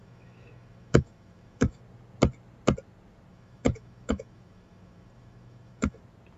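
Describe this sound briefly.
Computer mouse buttons clicking: about ten sharp clicks at irregular intervals, some in quick pairs.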